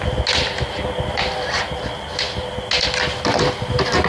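Sparring swords clacking against each other in a fencing exchange: a string of sharp, irregular knocks, coming thicker and louder about three seconds in.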